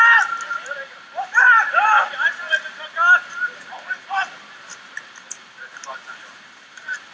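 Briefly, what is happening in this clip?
Voices shouting, heard thin and narrow-band.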